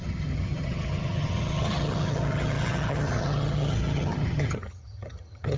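Motorbike engine running steadily, growing louder toward the middle, then cutting off abruptly near the end, followed by a few light knocks.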